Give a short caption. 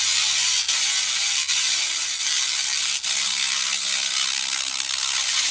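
Handheld laser cleaner ablating decades-old burnt-on carbon from a pressure cooker's metal base: a steady, rapid buzzing crackle over a steady low hum.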